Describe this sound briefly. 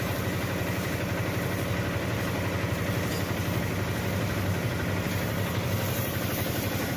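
A high-pressure water jet spraying against a muddy tractor tyre, hissing steadily over the even hum of a motor running.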